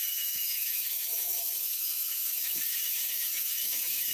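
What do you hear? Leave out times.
DT Swiss 350 rear hub's star-ratchet freehub buzzing as the wheel spins freely, its pitch slowly falling as the wheel slows.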